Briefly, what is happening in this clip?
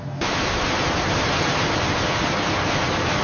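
Liquid pouring in heavy streams into large steel vats.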